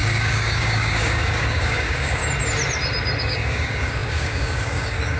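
Low rumble of a Stadler GTW diesel railcar fading steadily as it moves away down the line, with a few faint high whistling notes above it.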